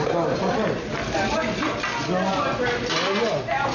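Diner noise: food sizzling on a flat-top griddle, with dishes and cutlery clattering throughout.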